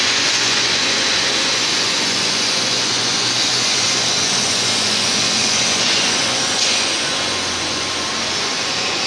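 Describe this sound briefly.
ABS/HIPS sheet extrusion line running: a steady, loud machine hum and hiss with a few thin steady whining tones.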